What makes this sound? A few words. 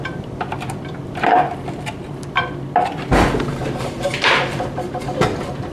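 food processor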